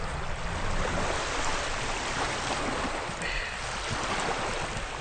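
Small waves lapping at a sandy lakeshore, a steady rushing noise with a low rumble, and a brief high-pitched sound about three and a half seconds in.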